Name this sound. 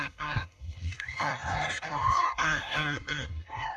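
waterfowl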